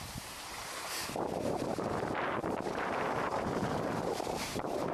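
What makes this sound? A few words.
skiing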